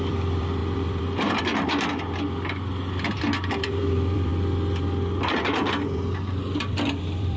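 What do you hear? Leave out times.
Backhoe loader's diesel engine running steadily at a constant pitch.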